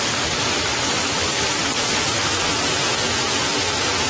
AMB FryingOnions FoleyRainStorm
Sound taken from frying onions in a pan. Foley represents rain. Captured indoors.
Sound Devices MixPre-6 and Sennheiser 416.
rain, foley, weather, storm